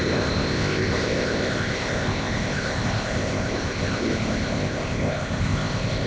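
Steady whir of a barber's electric air-blowing motor running continuously, with a thin high whine over it.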